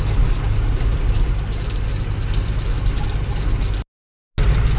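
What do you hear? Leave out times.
Cab noise of an Ashok Leyland 1214 truck under way.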